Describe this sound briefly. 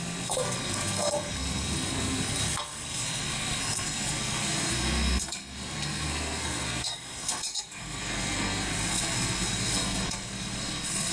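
Liquids poured into a large glass beaker.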